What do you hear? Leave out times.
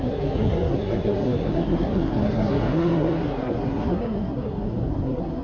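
Ocean surf breaking and washing in over a sandy beach: a continuous rush of water that swells and eases a little.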